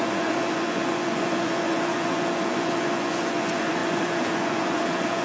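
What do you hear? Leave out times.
Engine-driven fire equipment running at a steady speed: a loud, even drone with a constant hum in it.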